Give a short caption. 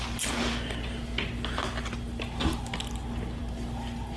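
Eating sounds: scattered short clicks and scrapes of a plastic fork against black plastic takeout containers, with food being handled and chewed. A steady low hum runs underneath.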